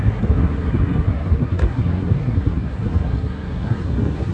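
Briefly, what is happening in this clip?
Wind buffeting the microphone on a moving motorbike, with engine and road traffic running underneath.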